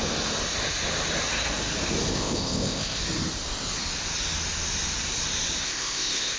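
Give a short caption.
Kranzle 1122TST electric pressure washer running with the spray gun's trigger held, its water jet hissing steadily against the car's body as road salt and grime are rinsed off.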